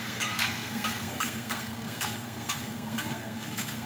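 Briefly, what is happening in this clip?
Food sizzling on a hibachi teppanyaki griddle while metal spatulas scrape and clack against the steel plate in quick, irregular strokes, over a steady low hum.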